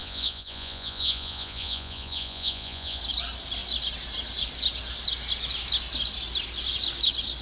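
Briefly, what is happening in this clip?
A dense, unbroken chorus of high chirping birds, with a few lower calls sliding in pitch now and then.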